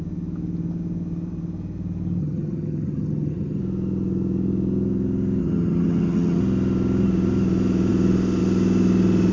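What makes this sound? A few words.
motorcycle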